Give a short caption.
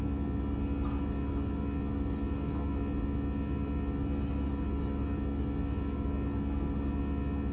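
Steady cabin noise of an Airbus A320 in flight: a constant drone from the jet engines and airflow, with several steady hums layered in it.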